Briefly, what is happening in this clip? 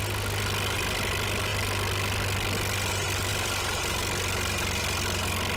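Antique tractor engine running hard and steadily as it pulls a weight-transfer sled.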